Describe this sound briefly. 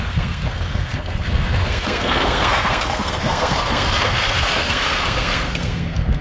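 Wind noise on the microphone over lapping water.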